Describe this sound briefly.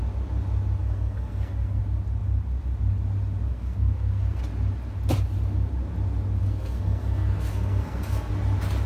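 Wind buffeting the microphone, a low rumble that gusts on and off.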